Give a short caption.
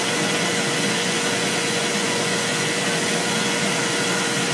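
Guyson RB-RXS-400 robotic spindle-blast cabinet running: a steady rushing hiss of compressed-air abrasive blasting, with a steady mid-pitched hum under it.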